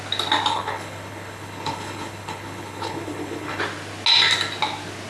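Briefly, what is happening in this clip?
Metal twist-off lids being set on glass jars and screwed shut by hand: scattered clinks and light scraping of metal on glass.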